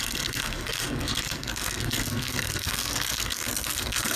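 Small plastic bag of LEGO parts crinkling and rustling as it is pulled and torn open by hand: a dense run of irregular crackles.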